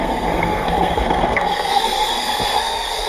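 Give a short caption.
Scuba diver breathing through a regulator underwater.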